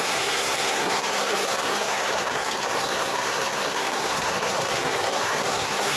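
Thick stream of water gushing steadily from a tubewell pipe into a concrete tank, splashing over a man bathing under it.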